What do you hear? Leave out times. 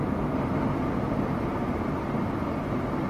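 Car driving at steady road speed.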